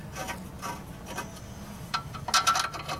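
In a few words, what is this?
brake parts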